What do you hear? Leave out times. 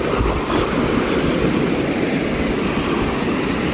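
Steady rush of flowing mountain-stream water.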